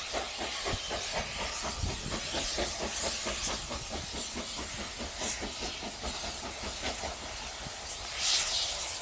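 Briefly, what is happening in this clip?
Steam locomotive hauling a passenger train, exhausting with a quick, even beat of chuffs over a steady hiss of steam.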